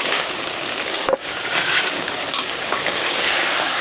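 Goose meat in masala sizzling as it fries in a large metal pan, stirred and scraped with a wooden spatula. A sharp knock comes about a second in, and a lighter one a little later.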